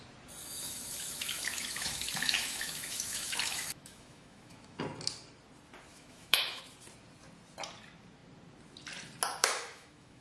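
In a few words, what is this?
water tap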